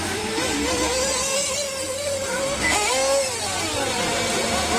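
Several RC off-road buggies' small nitro engines whining, the pitch rising and falling over and over as they throttle up and ease off.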